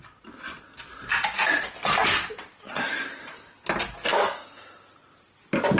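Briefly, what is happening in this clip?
Cordless drill-driver spinning in three short runs, undoing the screws that hold the shower's solenoid valve and pump parts. Between the runs, and before them, come knocks and rattles of plastic parts and tools being handled.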